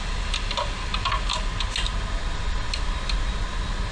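Socket ratchet wrench clicking in short, irregular runs as it turns the valve cover bolts, with one louder click about halfway through.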